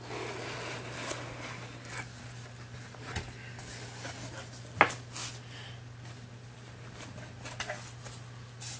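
Hands opening a cardboard box and handling its packing: rustling of cardboard and foam, with a few sharp taps and clicks, the loudest about four and a half seconds in. A low steady hum runs underneath.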